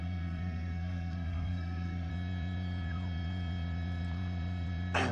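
A steady, faint electrical hum made of several steady tones, with one short burst of noise about four and a half seconds in.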